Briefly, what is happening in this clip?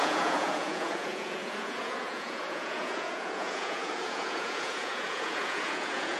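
Heavy trucks passing: the engine and tyre noise of a MAN TGS tractor unit hauling an excavator on a lowboy trailer, growing louder as it approaches.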